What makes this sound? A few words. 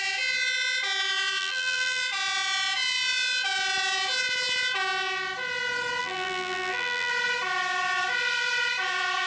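siren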